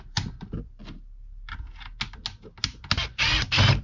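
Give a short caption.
Plastic housing of a Challenge electric hedge trimmer being handled and set down on a workbench, giving irregular clunks, knocks and clicks as it is screwed back together with a screwdriver.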